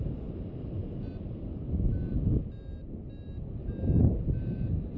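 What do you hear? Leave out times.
Paragliding variometer beeping in short repeated tones, its climb signal for rising air, over continuous wind rumble on the microphone in flight.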